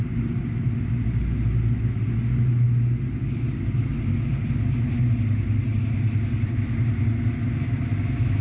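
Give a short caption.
Corvette V8 heard from inside the cabin, a steady low engine drone as the car slows from track speed to a crawl.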